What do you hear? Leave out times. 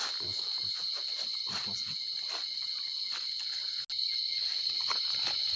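A steady, high-pitched chorus of night insects runs throughout.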